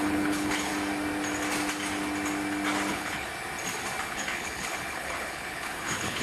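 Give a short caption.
Automatic ultrasonic bottle washing machine running: continuous mechanical clatter and hiss.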